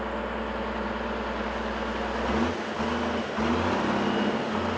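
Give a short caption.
Diesel engine of a motor grader running, under a steady rushing hiss.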